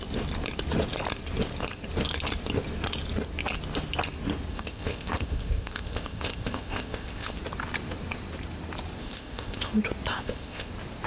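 Close-miked chewing of a macaron with a milk buttercream filling: many short wet mouth clicks, irregularly spaced, over a steady low rumble.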